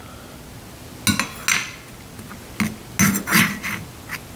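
A spoon clinking and knocking against a bowl and the metal can sitting in it: a few separate sharp clinks, with a short cluster about three seconds in.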